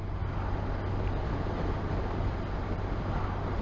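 Touring motorcycle cruising at speed: a steady low engine drone under constant wind and road rush.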